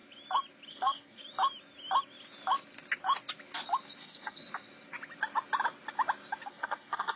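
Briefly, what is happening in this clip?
White-breasted waterhen (ruak-ruak) calling.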